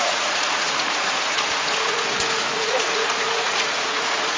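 Heavy rain falling steadily on the leaves and grass of a garden, an even hiss of downpour.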